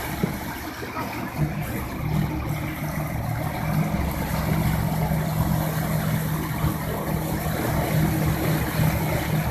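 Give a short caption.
Motorboat engine running under way, with water rushing in the wake.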